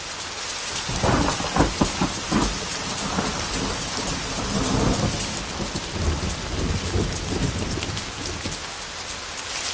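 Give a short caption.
Steady heavy rain with rolling thunder.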